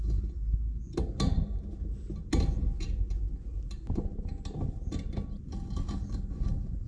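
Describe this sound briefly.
Fence pliers and wire being worked on a barbed-wire fence: sharp metallic clicks and snaps at irregular intervals, over a low rumble of wind on the microphone.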